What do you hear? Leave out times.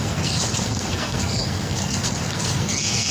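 Kittens eating from a plate, faint scattered chewing and smacking clicks of boiled chicken head mixed with rice.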